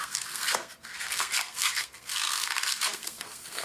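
Latex 260 modelling balloon rubbing and scraping against itself and the hands as it is twisted into a pinch twist, with the densest stretch of rubbing about two seconds in.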